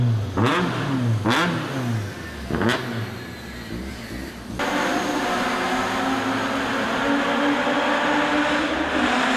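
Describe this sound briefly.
Proton R3 race cars' engines heard from the pit lane.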